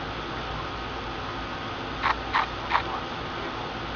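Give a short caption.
Steady low room hum with a few faint, short clicks: small handling sounds of materials being wrapped onto a hook at a fly-tying vise.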